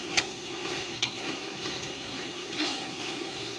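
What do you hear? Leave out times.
Chicken pieces frying in oil in a pot, with a steady sizzle. A metal spoon stirs in freshly added garlic paste, with frequent scrapes and knocks against the pot. The paste is being fried until its raw smell is gone.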